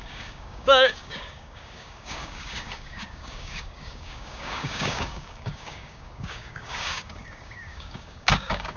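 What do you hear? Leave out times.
Hands scuffing and rustling in loose soil and handling an empty plastic nursery pot, in irregular bursts.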